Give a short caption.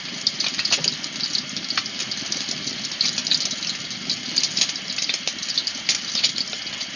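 Frying sizzle.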